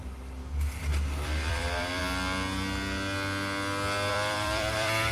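Small DC disc-spindle motor of a CD mechanism running on its own off a bench power supply, giving a whirring whine. The whine sinks slightly at first, and after a brief crackle about a second in it climbs steadily in pitch and loudness as the voltage is turned up toward about 8.5 volts to spin the motor's bearing up.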